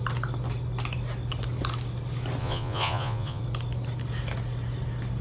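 Rummaging: scattered light clicks, taps and rustles of small objects being moved by hand while searching for a pen, with one sharper click a little past halfway. A steady low hum runs underneath.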